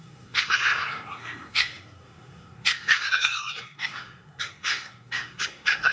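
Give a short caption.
Siberian husky puppies yipping, barking and whining in a long run of short, high calls.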